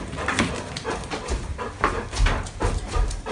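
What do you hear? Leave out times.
A dog walking along with a phone held in its mouth: irregular soft footfalls and light taps of its paws.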